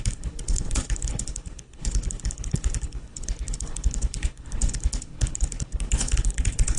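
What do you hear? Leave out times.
Computer keyboard being typed on, a fast patter of key clicks.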